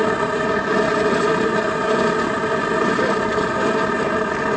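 Gas burner fed through a hose, running steadily inside a steel engine-manifold prop that it holds at about 800 °F.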